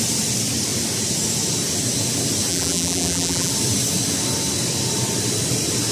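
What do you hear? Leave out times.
A plastic recycling pelletizing line running, a steady hiss over a low rumble.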